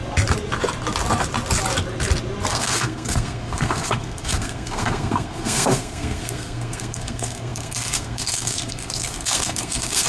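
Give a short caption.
Typing on a computer keyboard in bursts of quick clicks, with a little rustling in between, over a low steady electrical hum.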